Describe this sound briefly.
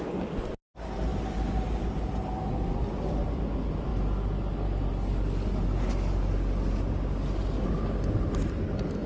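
Sea surf washing against a rocky shore, with wind buffeting the microphone.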